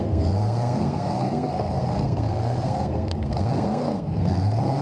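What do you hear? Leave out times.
Demolition derby pickup's engine, piped straight up through the hood, revving up and dropping back over and over as the truck lunges back and forth. A few bangs of impacts are heard along the way.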